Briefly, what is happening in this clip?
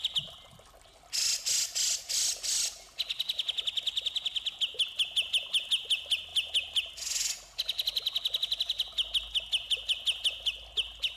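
Grey-cheeked bulbul (cucak jenggot) singing in the harsh 'mbeset' style.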